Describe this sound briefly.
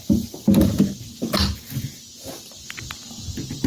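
A .22 rifle's action being worked by hand to clear a jam: a string of separate metallic clicks and knocks.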